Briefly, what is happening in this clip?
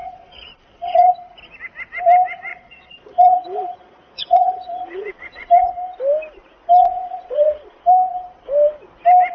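Greater painted-snipe calling.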